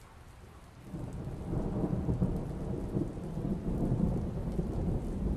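Steady rain fading in, joined about half a second in by a long low rumble of thunder that swells and carries on.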